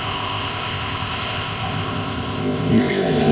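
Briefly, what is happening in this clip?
Engines of two street-racing vehicles, a Ford turbo diesel pickup among them, accelerating hard and coming closer. The engine note climbs in pitch and grows much louder.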